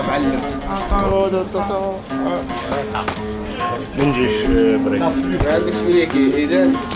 Paysage sonore : rencontres, ambiance et bain sonore de la médina de Fes. Lorsque les cultures résonnent ensemble...
Fes, Morocco, 8 August 2010